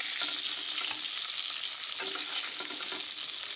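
Pointed gourd pieces sizzling in hot mustard oil in a non-stick wok. A spatula scrapes and knocks against the pan as it scoops them out.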